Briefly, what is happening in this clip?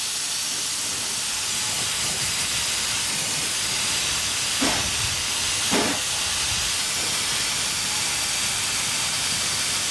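CO2 laser cutter with a 100 W tube cutting 8 mm acrylic: a steady hiss of air at the cutting head.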